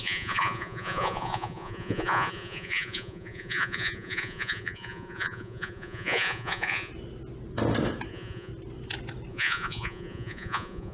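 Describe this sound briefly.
Tap water running into a small bowl while eggs are rinsed under it by hand.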